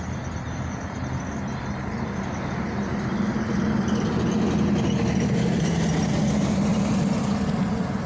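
A vehicle passing by, a low rumble that swells past the middle and then fades away.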